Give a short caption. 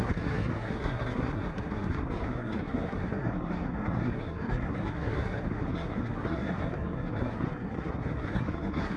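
Steady rush of wind on a camera microphone mounted outside a driving 1941 Chevrolet, mixed with the car's road noise.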